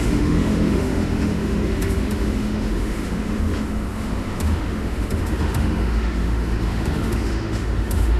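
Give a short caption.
A steady low mechanical hum and rumble with a faint pitched drone, and a few faint clicks.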